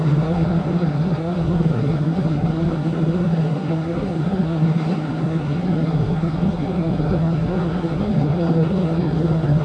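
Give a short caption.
A small electric motor running steadily with a low hum and no break.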